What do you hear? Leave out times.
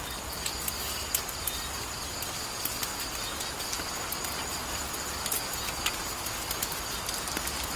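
Night-time insect chorus: a steady, unbroken high trilling at two pitches, over a low hiss, with a few scattered sharp clicks.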